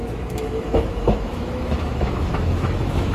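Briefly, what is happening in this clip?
Hiroshima Electric Railway streetcar passing close by: a steady low rumble.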